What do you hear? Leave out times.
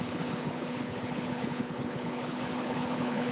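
John Deere 4730 self-propelled sprayer's diesel engine running at a steady, unchanging pitch as the machine drives through tall corn, with an even hiss over the hum.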